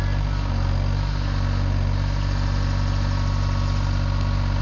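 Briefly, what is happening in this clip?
Heavy-equipment diesel engine running steadily at one speed.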